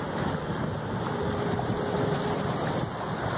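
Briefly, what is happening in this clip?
Ocean surf breaking and washing in choppy water, with wind buffeting the microphone.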